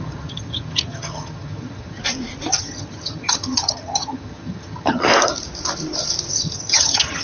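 Leaves rustling and stems snapping in short, scattered crackling bursts as fruit is picked by hand from a bush.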